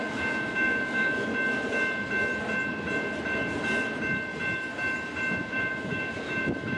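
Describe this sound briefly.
BNSF freight train rolling past, its steel wheels rumbling and clicking over the rail joints.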